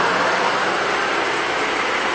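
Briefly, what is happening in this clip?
Road traffic: a car passing.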